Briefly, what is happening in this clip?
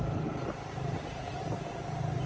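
Small motorcycle engine running steadily under way.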